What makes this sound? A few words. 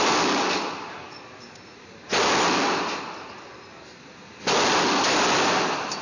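handgun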